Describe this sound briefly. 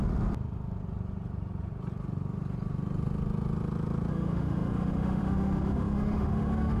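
Honda Grom's small single-cylinder engine running at road speed under wind noise.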